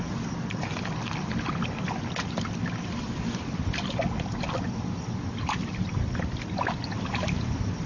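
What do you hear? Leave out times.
Hands groping and working in shallow muddy water: small squelches and splashes, a few sharper ones scattered through, over a steady low rumble.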